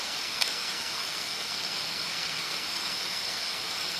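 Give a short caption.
Steady hiss of rain falling.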